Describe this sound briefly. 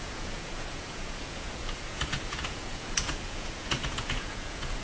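Computer keyboard typing: scattered single keystrokes over a steady background hiss.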